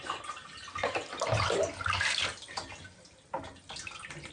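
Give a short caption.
Shallow bath water sloshing and splashing in irregular swishes as a pet rat paddles through it, with a few louder splashes.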